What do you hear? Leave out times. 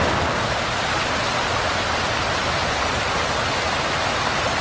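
Shallow forest creek running over a rocky bed, a steady rush of water.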